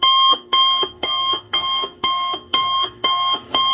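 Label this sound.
alarm clock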